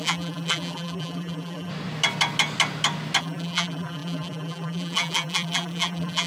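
Weinig P700 moulder's left cutterhead spun by hand, its knife ticking against the steel fence on each pass: three runs of quick, ringing clicks, each run slowing as the head coasts. The knife is set at its maximum depth of cut, touching the fence a little hard, close to the sound wanted for a correct setting. A steady low hum runs underneath.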